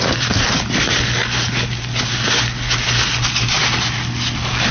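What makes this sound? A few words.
rustling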